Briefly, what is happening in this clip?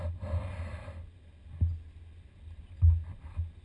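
Harbour seal splashing at the water surface as it thrashes a salmon, with scattered splashes and water sloshing.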